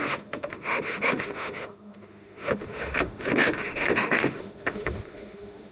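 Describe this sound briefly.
Pliers working at the plastic binding cord on a coil of HDPE pipe: irregular scraping and rubbing strokes.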